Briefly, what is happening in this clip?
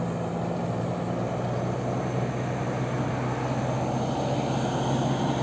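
Engine-driven pesticide sprayer running steadily while spraying date palm fruit bunches: a constant engine hum under the hiss of the spray.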